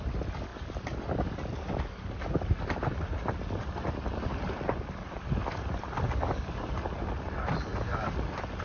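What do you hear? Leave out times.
Wind buffeting the microphone: a steady low rumble broken by frequent short gusts.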